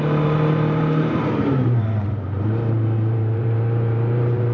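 Suzuki Escudo engine, fitted with an aftermarket 7Fire stroker CDI, heard from inside the cabin under hard acceleration: it runs high in second gear, the revs fall sharply about one and a half seconds in at the upshift, and it then pulls steadily again at lower revs in third.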